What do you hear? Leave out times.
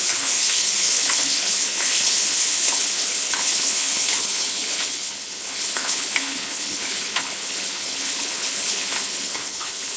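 Pieces of raw pork soft rib sizzling in hot oil, stir-fried with a metal spatula that scrapes and clicks against the metal pan now and then.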